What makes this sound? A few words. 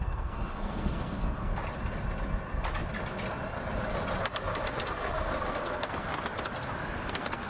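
steam train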